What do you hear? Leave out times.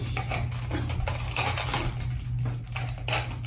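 Translucent plastic magnetic building tiles clicking and clacking as they are picked up, set down and snapped together edge to edge, an irregular run of sharp clicks.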